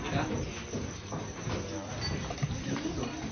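Indistinct low voices talking in the background, with no clear words, over a faint steady high-pitched whine.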